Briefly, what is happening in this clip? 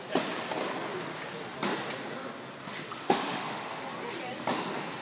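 Tennis ball being struck by racquets and bouncing on an indoor hard court during a rally.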